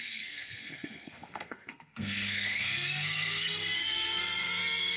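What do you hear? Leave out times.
Indesit washing machine's brushed universal motor, its bearings freshly greased, run straight off the mains on the bench.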